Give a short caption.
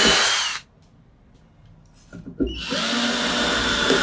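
Light scattered knocks and taps of wood handling.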